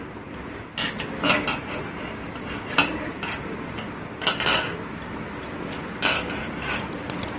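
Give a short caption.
Cloth rustling as fabric pieces are handled, with scattered light clicks and taps from a zipper with a metal pull being laid along the fabric on a table.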